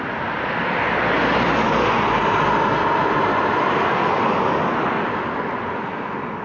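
A car passing close by, its tyre and road noise swelling to a peak about two seconds in and then fading, over the faint steady tone of a distant Federal Signal Modulator 3012 outdoor warning siren sounding its alert signal.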